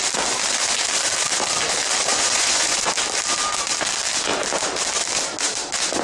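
Fireworks going off all around: a thick, continuous crackle of many overlapping pops and bangs, thinning to a string of separate sharp cracks in the last second or two.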